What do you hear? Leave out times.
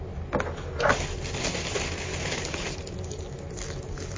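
Metal spoon clicking and scraping against a plastic takeaway tray, with eating sounds, over a steady low room hum.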